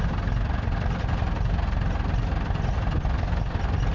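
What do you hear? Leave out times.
Farm tractor's diesel engine running steadily, with a low, even clatter.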